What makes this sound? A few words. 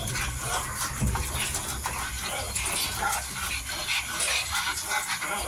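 puppy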